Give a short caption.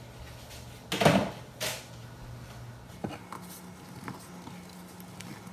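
Silicone spatula folding banana slices into a thick whipped-cream and pudding filling in a glass bowl: faint soft scrapes and small clicks against the glass.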